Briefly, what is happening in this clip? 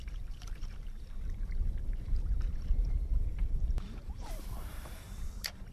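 Wind rumbling on the microphone over open water, with a spinning rod being cast.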